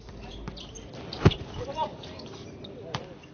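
A basketball striking hard on an outdoor court: one sharp, loud hit about one and a half seconds in and a lighter one a little after three seconds. Players' voices call faintly in the background.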